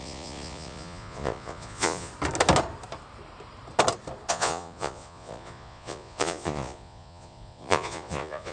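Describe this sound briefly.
Gear being handled and packed away in the back of a van: a long string of rattles, clicks and knocks.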